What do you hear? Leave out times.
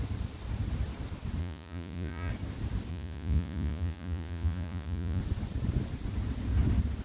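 Wind buffeting the microphone in gusts, a deep rumble that swells and drops throughout.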